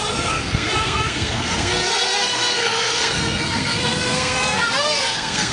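Several 1/8-scale nitro RC buggy engines revving up and easing off, overlapping whines rising and falling in pitch as the cars race. A short knock comes about half a second in.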